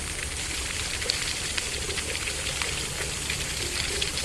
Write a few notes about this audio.
Manheim, village center, on a a bench near a fountain, church bells at 8pm. Manheim will dissappear from 2020 on because of the expanding opencast mining north, Tagebau Hambach. (Sony PCM D50, DPA4060)